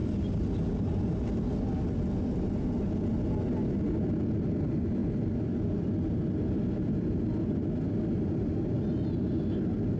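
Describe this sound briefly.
Cabin noise of a Boeing 737-300 slowing on the runway after touchdown, ground spoilers raised: a loud, steady low rumble from its CFM56 engines and the rolling airframe.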